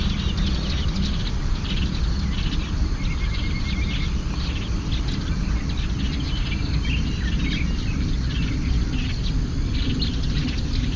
Ln., Zhongshan Rd., Bade Dist. - Morning farmland
Morning farmland, Birds sound, traffic sound
26 July 2017, ~06:00